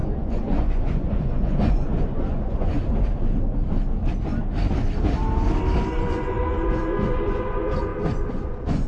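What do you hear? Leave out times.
Narrow-gauge steam train running, its wheels rumbling and clicking over the rail joints.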